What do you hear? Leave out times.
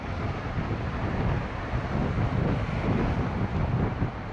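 NYC Subway train running across the Williamsburg Bridge: a loud, steady rumble of wheels on rails, with rapid clicks over the rail joints.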